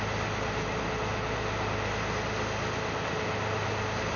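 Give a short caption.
Engine of a wooden Thai longtail boat running steadily while the boat cruises across the lake, a constant drone with an even whine above it.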